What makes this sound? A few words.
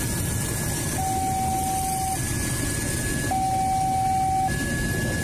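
level crossing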